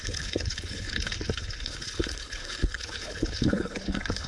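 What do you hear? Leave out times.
Underwater noise of water moving around an action camera's housing, muffled and gurgling.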